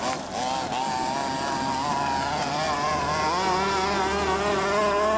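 Small two-stroke petrol engine of a 1:6 scale FG monster truck running, its pitch rising and falling as the throttle is worked.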